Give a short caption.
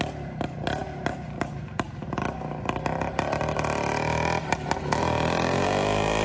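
Greeves two-stroke motorcycle being ridden.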